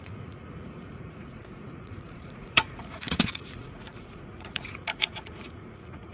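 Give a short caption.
Scattered sharp metallic clicks, taps and light scrapes of small metal parts being handled at the throttle linkage and ball joint of a Mercedes V8 throttle body, over a faint steady hum.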